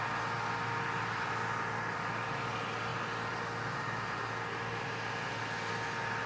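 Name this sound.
combine harvester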